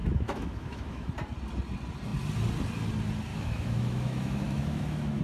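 A 2015 Toyota Tacoma TRD Off-Road pickup pulling away, its engine note steady with tyre noise over it. The engine note comes in about two and a half seconds in, after a low rumble and a couple of clicks.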